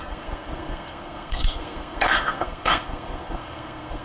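Several short metallic clinks of a brass rifle cartridge case against a steel case gauge as the case is taken out of the gauge. The loudest comes about one and a half seconds in, and a couple ring briefly.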